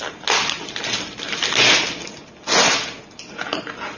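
Rustling and crinkling of protective wrapping being cut and pulled off a new handbag's handles, in short separate bursts, with one sharp click a little under two seconds in.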